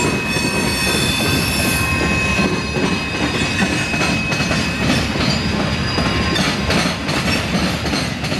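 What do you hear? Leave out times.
CSX mixed freight train's cars rolling steadily past, wheels rumbling and clicking over the rails, with high-pitched wheel squeal coming and going as the train takes a curve.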